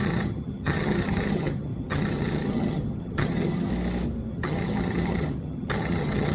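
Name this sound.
espresso machine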